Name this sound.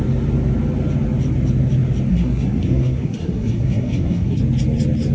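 drawing on paper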